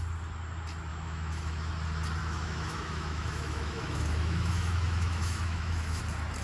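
A motor vehicle's engine running steadily, a low hum that grows somewhat louder about four seconds in.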